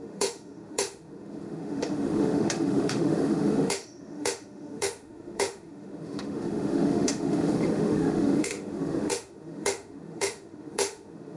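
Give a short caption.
Hand hammer striking the top die of a spring fuller on hot round steel bar, fullering it.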